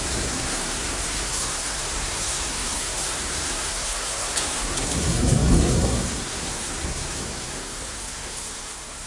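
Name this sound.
thunderstorm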